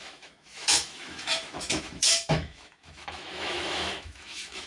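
A few sharp knocks, the loudest about two seconds in, then a scraping sound lasting about a second, from sofa-bed parts and its frame being handled and moved during assembly.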